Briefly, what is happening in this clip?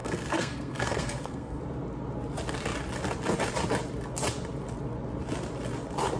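Plastic stretch wrap on a cardboard box crinkling and tearing as it is cut and pulled at, in a string of short, irregular crackles.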